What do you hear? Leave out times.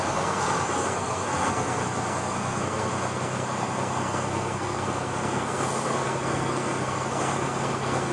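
Semi truck's diesel engine running at low speed, heard inside the cab as a steady drone while the truck rolls slowly.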